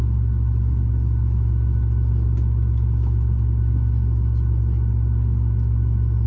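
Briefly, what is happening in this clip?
Steady low drone inside a Boeing 737 MAX 8's passenger cabin before takeoff, with faint steady whines above it and a few light clicks.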